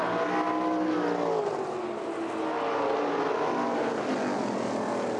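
Several winged sprint cars' V8 engines running hard on a dirt oval, their overlapping engine notes rising and falling as the cars pass.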